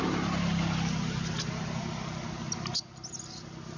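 A motor vehicle's engine passes by, its hum swelling about half a second in and then slowly fading. Near the end comes a sharp click, then a short high chirp.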